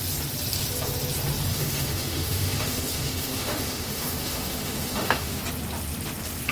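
Marinated hilsa (pala) fish pieces sizzling steadily in a shallow layer of oil in a nonstick pan over a medium gas flame. A couple of light clicks come near the end.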